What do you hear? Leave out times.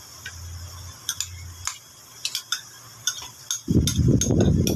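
Metal spoon clinking against a ceramic bowl while sliced cucumber is tipped in and mixed into raw fish, in a string of sharp clicks.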